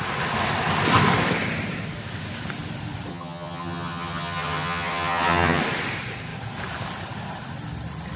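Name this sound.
ocean waves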